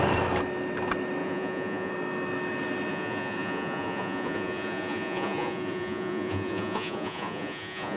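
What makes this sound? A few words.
vacuum and drill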